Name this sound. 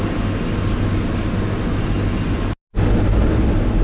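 background rumble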